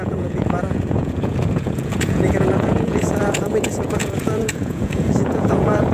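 Honda Scoopy scooter being ridden at low speed, its small engine running under a steady rumble of wind buffeting the microphone.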